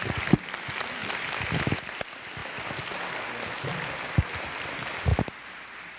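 An audience clapping in an auditorium, with a few sharper knocks standing out. The applause dies down about five seconds in.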